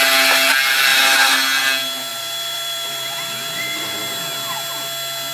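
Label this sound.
CNC mill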